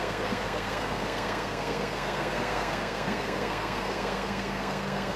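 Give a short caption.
Steady rush of flowing stream water around a wading angler.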